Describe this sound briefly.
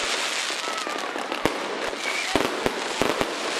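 Aerial firework shells bursting in quick succession: sharp bangs over a continuous crackle of burning stars.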